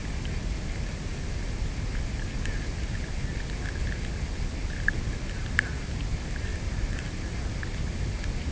Jens' Place, Rogovo Rema, Mikro Papingo - Tadpoles
I'd be fascinated to know what is going on here. Recorded with a hydrophone I can hear tadpoles nibbling from a spawn covered branch and tail twitching, but I can't place the sounds which appear to be air expulsion. It was a glorious couple of hours and this clip is just a short example. I can also hear audible signals of cicadas and frogs vocalising.